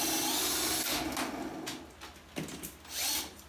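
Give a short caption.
A cordless drill spins a steel snowmobile drive-sprocket shaft in pillow-block bearings as a makeshift lathe while a grinder grinds the shaft down to size, a steady power-tool noise that shifts in character a few times.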